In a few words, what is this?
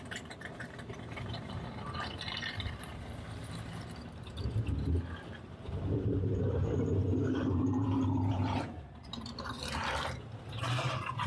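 car engine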